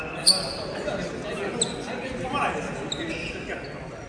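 A basketball bouncing on a wooden gym floor, echoing in the large hall, with a sharp knock about half a second in and a few lighter ones later, among players' voices.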